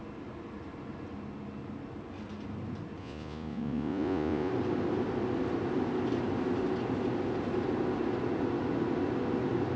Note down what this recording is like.
recorded with KORG MR-2, in front of a building